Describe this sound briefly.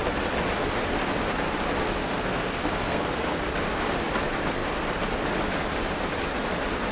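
Steady, even hiss with a brighter high band and no distinct sounds standing out.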